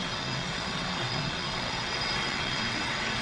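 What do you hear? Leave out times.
A marching band show's loud, sustained wash of sound in a large indoor stadium.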